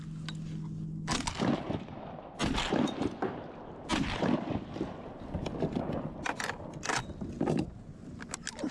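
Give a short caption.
Shotgun shots fired from a kayak at diving ducks.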